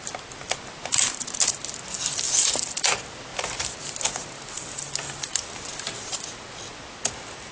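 Laptop display panel and its cables being handled by hand: scattered sharp plastic clicks and taps, the loudest about a second and a half and two and a half seconds in, between stretches of light crinkling and rustling.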